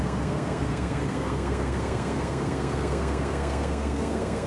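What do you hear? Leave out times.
A steady low mechanical hum, as from an engine or machinery running, over a constant rushing noise.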